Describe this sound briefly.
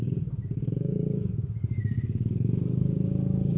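Street traffic.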